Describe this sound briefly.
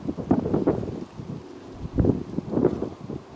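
Wind buffeting the camera microphone in irregular gusts, heard as uneven low rumbling bursts.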